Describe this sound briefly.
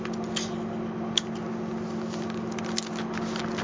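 Sheet of paper crackling and crinkling under a hand against a notice board.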